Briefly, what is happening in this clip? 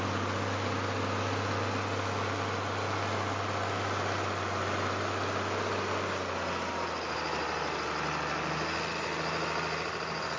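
Case tractor's diesel engine running steadily under load while pulling a plough, a drone that slowly grows louder.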